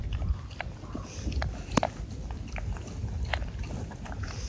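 Shiba Inu eating dry dog-food kibble from a bowl: irregular crunching and clicking bites, the loudest about one and a half seconds in.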